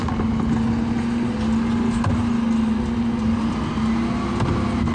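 Dennis Elite 6 bin lorry's engine running steadily with a constant hum. A few short knocks of plastic wheelie bins being wheeled up to and pushed against its rear bin lifts come about two seconds in and twice near the end.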